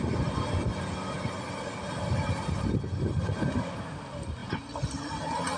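Caterpillar D6R XL bulldozer's diesel engine running, with its steel tracks clanking and knocking as it works. A rising whine comes in near the end.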